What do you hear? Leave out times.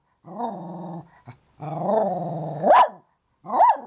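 Small poodle and Norfolk terrier mix dog barking and growling at a Christmas toy.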